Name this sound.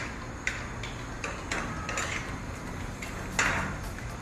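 spoon on pan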